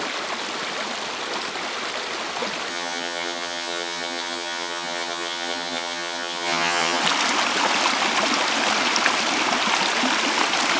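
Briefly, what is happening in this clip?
Small snowmelt stream rushing over stones, a steady rush of water.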